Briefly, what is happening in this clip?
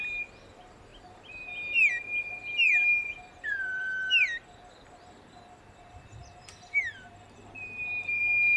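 Common iora (Aegithina tiphia) whistling over and over: long level whistles that drop to a lower note, mixed with short down-slurred notes.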